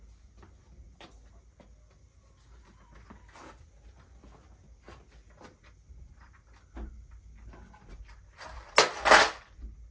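A small object thrown or dropped onto a concrete floor near the end, a sudden loud clatter in two quick bursts: a startle noise in a puppy temperament test. Before it, only faint scattered taps.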